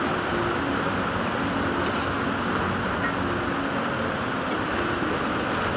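Crab pieces frying in hot mustard oil in a kadhai, a steady sizzle: the crab is being half-fried.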